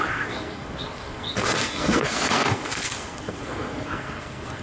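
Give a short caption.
Sand being sprinkled over a planting bed.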